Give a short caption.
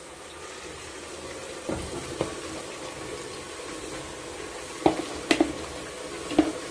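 Steady sizzling of oil in an enamel pot as grated carrot is layered over frying meat and onion for plov.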